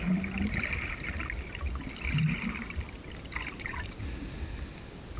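Muffled water sloshing and swishing, heard through an underwater camera, in a few surges. The strongest comes about two seconds in, with faint clicks here and there, and it settles quieter near the end.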